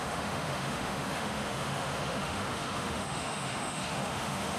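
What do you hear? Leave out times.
Westland Gazelle HT3 helicopters in display flight: a steady rotor thrum under a broad turbine rush, with a faint high whine that glides slightly down in pitch.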